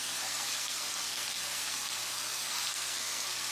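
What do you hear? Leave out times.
Fresh-cut potato fries deep-frying in hot cooking oil: a steady sizzle with small scattered pops.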